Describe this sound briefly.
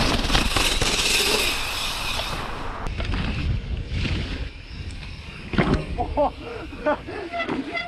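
Mountain bike ridden fast on a wet, muddy forest trail: tyres rolling over the dirt and wind rushing over the camera microphone, with knocks and rattles from the bike over bumps and landings.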